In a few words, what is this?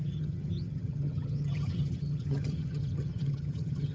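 water splashing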